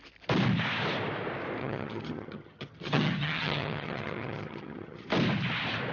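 Handgun fired repeatedly: four loud shots, the first three about two and a half seconds apart and the fourth quicker, each trailing a long rumbling echo.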